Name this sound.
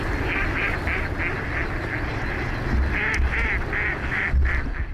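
duck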